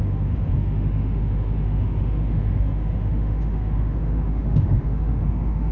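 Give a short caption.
Steady low rumble of a car driving along the road, engine and tyre noise, with a couple of faint clicks.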